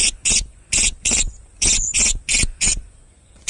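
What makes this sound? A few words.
parrot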